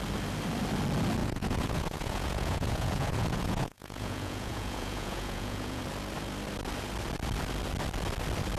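Small FPV quadcopter's electric motors and propellers buzzing under a steady hiss, with a brief cut-out about three and a half seconds in.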